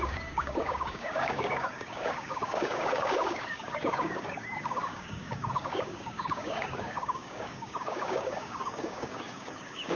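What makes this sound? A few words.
animal calls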